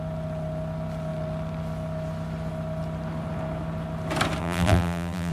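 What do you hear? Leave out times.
Car engines idling steadily while a stuck hatchback is towed out of a snowbank by a pickup.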